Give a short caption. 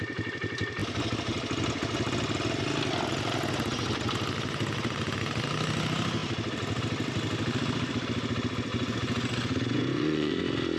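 Dirt bike engines running at low trail speed.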